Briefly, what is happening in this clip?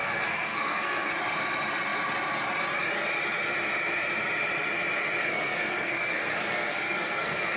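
Hose-fed gas blowtorch burning steadily, a continuous rushing noise, while it heats a copper model boiler for silver soldering.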